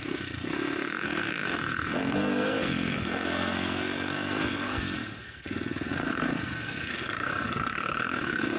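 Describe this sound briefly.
Dirt bike engine revving up and down as it is ridden over a rough trail, with short knocks from the bumpy ground.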